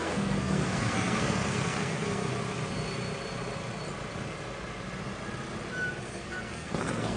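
A motor vehicle's engine hums steadily at a low pitch. Near the end come several sharp clicks and a key jangling as a key goes into a motorcycle's ignition.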